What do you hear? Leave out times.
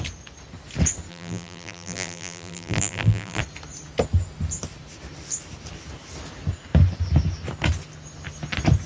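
A kitten pouncing on a wand toy across carpet: irregular soft knocks and thumps of paws and toy.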